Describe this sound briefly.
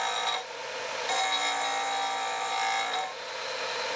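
Ryobi disc sander grinding facets into a clear resin egg pressed against its spinning disc.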